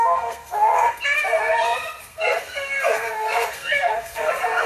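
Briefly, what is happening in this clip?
A pack of petits bassets griffons vendéens baying on a rabbit's trail. A few cries come first.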